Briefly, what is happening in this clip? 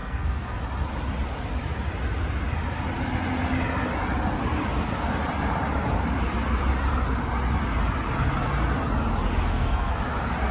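Road traffic: cars passing one after another on a multi-lane road, their tyre and engine noise swelling and fading as each goes by over a steady low rumble.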